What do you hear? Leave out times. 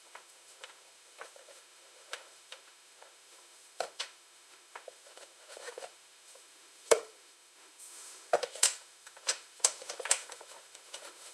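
Socket wrench clicking and metal tools clinking as a spark plug is threaded into a 150cc four-stroke go-kart engine's aluminium head and tightened.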